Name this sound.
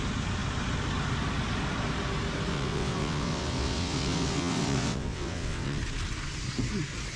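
grain flow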